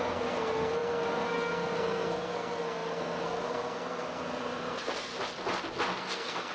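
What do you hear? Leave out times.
An engine or motor running steadily at a constant pitch.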